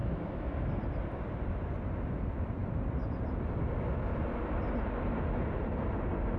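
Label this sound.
jet airliner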